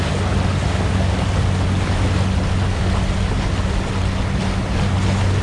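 A steady low motor drone under a constant rushing noise of wind and water.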